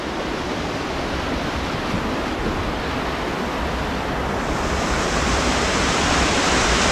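Steady rushing of a small mountain creek cascade, with an uneven low wind rumble on the microphone. About five seconds in, the hiss turns brighter and a little louder.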